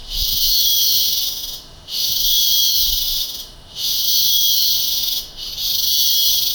Soundscapes > Nature
Cicadas chirping in the jungle
Cicadas are chirping in the jungle by the Rio Arenal in Costa Rica. Recorded with an Olympus LS-14.
chirp, cicadas, crickets, field-recording, insects, jungle